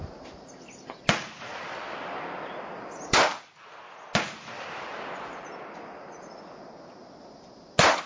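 9mm semi-automatic pistol fired in single shots: three loud shots about one, three and seven and a half seconds in, with a fainter shot about a second after the second.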